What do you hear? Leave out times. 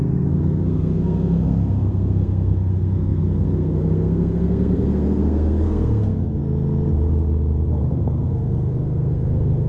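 2006 Ducati Monster 620's air-cooled L-twin engine under way on the road.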